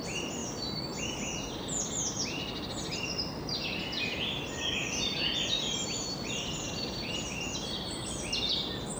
Recorded during the flypath closure week due to the ash cloud
Recorder: Edirol R4 Pro
Microphones: Oktava MK-012 in Bluround® setup
Greater London, UK